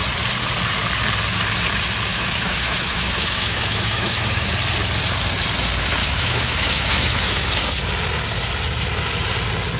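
Garden hose nozzle spraying water onto a pleated pool cartridge filter to rinse it, a steady hiss of spray with water splashing through the pleats. A steady low motor hum runs underneath.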